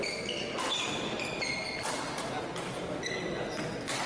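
Sports shoes squeaking in short chirps on a hall floor, mixed with sharp knocks and thuds from play, over the constant chatter of a large indoor sports hall.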